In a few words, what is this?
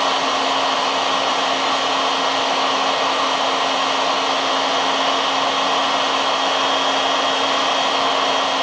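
heat gun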